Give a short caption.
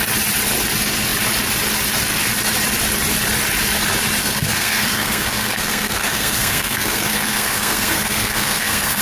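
Black beans and onion sizzling in a stainless-steel frying pan, stirred with a wooden spatula, over a steady low hum.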